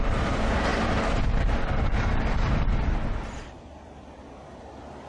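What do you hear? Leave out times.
Road traffic noise with wind rumbling on the microphone.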